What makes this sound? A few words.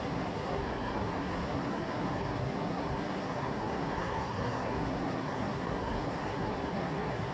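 rushing water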